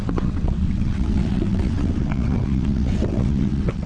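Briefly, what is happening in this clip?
Steady low rumble of a container ship's machinery mixed with wind buffeting the microphone, with scattered knocks and rubbing from the camera being handled.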